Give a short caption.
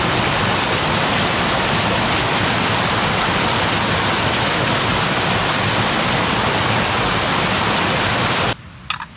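Small mountain stream cascading over rocks in a little waterfall.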